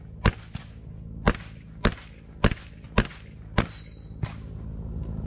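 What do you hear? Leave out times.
Gunfire.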